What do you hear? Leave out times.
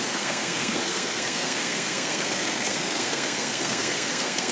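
Shallow forest stream flowing steadily, with a thin waterfall splashing off a rock into it.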